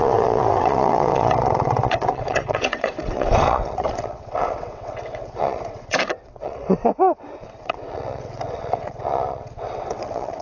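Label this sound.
dirt bike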